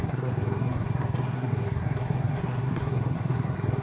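Steady low mechanical hum with a fast, even pulse and no breaks.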